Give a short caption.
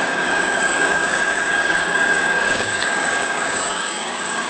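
Boeing 747's jet engines running on the ground: a steady rushing noise with a constant high whine on top.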